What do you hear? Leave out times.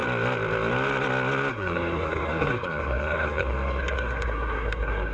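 2017 Honda CRF450R's single-cylinder four-stroke engine heard from on board while riding, its pitch repeatedly rising under throttle and dropping at each shift or roll-off.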